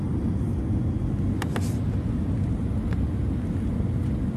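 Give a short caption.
Steady rumble of jet engines and airflow heard inside the cabin of an Airbus A320 descending on approach. One brief click comes late on.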